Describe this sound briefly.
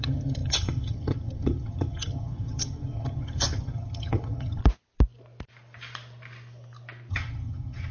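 Close-up chewing and lip-smacking, many small wet mouth clicks, as a person eats with their hands.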